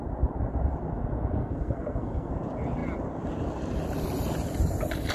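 Wind buffeting the microphone, a steady rumbling noise. A short voice call comes near the end.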